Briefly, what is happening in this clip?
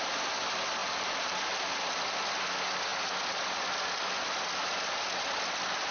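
ANR460 crawler combine harvester running under load as it cuts flattened, lodged rice: a loud, steady machine noise of engine and threshing gear over a steady low hum.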